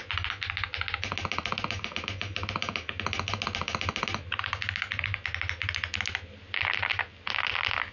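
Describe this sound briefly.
Fast typing on a Chilkey ND75, a 75% aluminium mechanical keyboard: a dense, continuous stream of key clacks.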